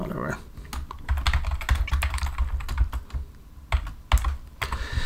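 Typing on a computer keyboard: a quick irregular run of key clicks.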